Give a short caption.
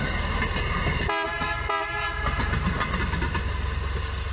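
A motorized railroad speeder running on the rails and pulling away, its running sound slowly fading.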